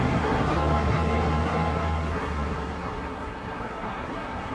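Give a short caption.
Steady road traffic passing.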